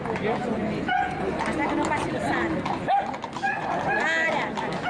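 A dog barking amid steady crowd chatter; the loudest moment is one short sharp call about two and a half seconds in.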